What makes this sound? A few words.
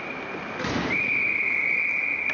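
signal tone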